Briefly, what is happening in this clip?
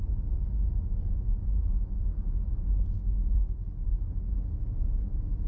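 Car driving at moderate speed: a steady low road and engine rumble heard from inside the car.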